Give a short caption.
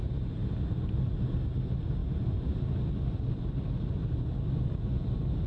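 Car driving on a dirt road, heard from inside the cabin: a steady low drone of engine and tyres.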